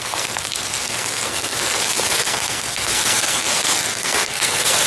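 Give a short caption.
Thin plastic bag being crinkled and handled close to the microphone: a steady crackle of many small pops.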